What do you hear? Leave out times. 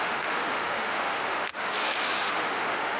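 Steady rush of splashing water.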